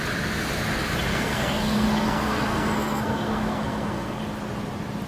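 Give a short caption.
A motor vehicle passing on a nearby road.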